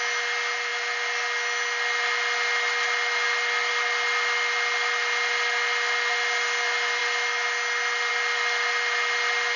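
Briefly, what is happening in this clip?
A jointer running.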